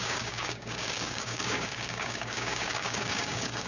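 Clear plastic bag crinkling as it is handled, the small plastic bags of diamond-painting drills inside it rustling along. It is an uneven, continuous rustle with a couple of brief dips in the first second.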